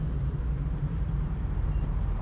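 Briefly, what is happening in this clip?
Steady road traffic noise from vehicles passing on a highway, mostly a low rumble.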